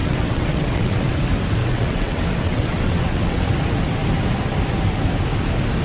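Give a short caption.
Steady, even rushing of ocean surf.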